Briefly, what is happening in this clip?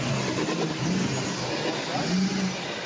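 A 4x4 ute's engine revving hard under load as it claws up a steep dirt bank, the pitch rising and falling several times.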